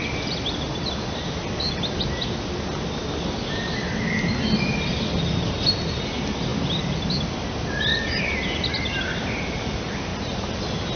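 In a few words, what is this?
bird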